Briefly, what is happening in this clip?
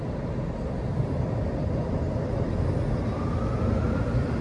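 A train crossing a high bridge overhead.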